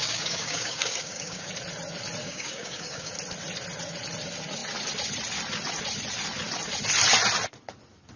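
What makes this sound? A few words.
pouring water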